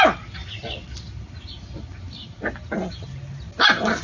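Short animal calls: a sharp, loud cry falling in pitch right at the start, a few faint short calls in the middle, and near the end a puppy's bark.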